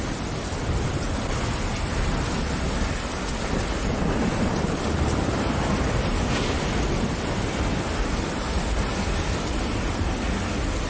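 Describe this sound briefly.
Steady rain with a low rumble of thunder that swells and fades a few times.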